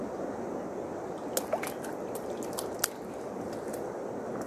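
Steady rush of running water, with a few short sharp clicks and small splashes about one and a half to three seconds in.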